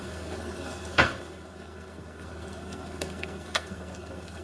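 A single sharp clink of metal cookware about a second in, then two faint ticks, over a steady low hum.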